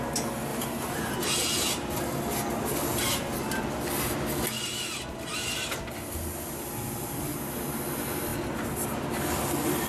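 Cup-type hot drink vending machine running as it brews a cup of hot milk tea: a steady mechanical hum with short hissing, rasping bursts of dispensing and mixing, three times.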